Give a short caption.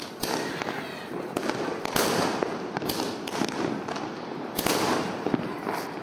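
Aerial fireworks and firecrackers going off all around.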